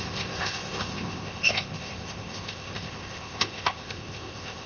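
A few faint clicks of multimeter test probes touching the drone's carbon frame during a continuity test, over a low steady hum.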